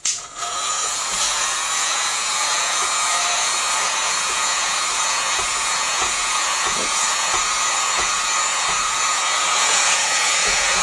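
Electric heat gun clicked on, then running steadily, blowing hot air over wet epoxy on a tumbler to warm it and bring out bubbles.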